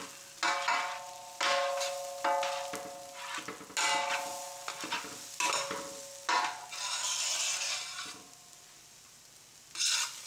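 A metal ladle stirring scrambled eggs in a large metal pan, scraping and knocking against the pan about seven times; each knock leaves the pan ringing for a moment. Under the strikes, the eggs sizzle as they fry in hot oil.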